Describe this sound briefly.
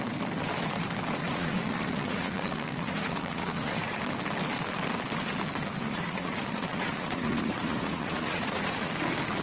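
Steady rain falling on a muddy dirt track and the grass around it.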